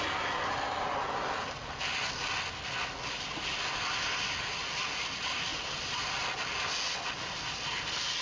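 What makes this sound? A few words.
cutting torch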